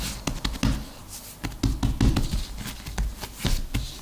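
Hands turning and patting a ball of soft bread dough on a silicone baking mat while dusting it with flour: an irregular run of soft taps and dull pats, a few of them louder, the loudest near the end.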